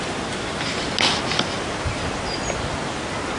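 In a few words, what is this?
clicks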